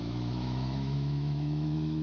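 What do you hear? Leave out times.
Racing sport motorcycle's engine running at a steady fast idle.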